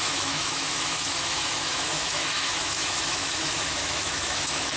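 Masala-coated raw banana slices shallow-frying in oil on a cast-iron dosa tawa: a steady sizzle, with a few small pops near the end.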